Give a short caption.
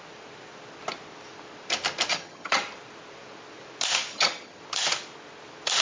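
Manual typewriter typing: the typebars strike the paper as sharp, separate clacks in an irregular rhythm, some in quick runs and some with pauses between.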